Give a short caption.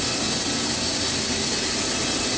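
Carpet-cleaning extraction machine running steadily: a constant vacuum rush with a steady high whine.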